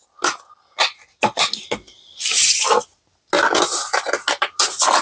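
The discs and the clear plastic disc tray of a steelbook case being handled by fingers. A string of sharp plastic clicks and snaps is broken by a short rustling scrape about two and a half seconds in, and the clicking gets denser in the last two seconds.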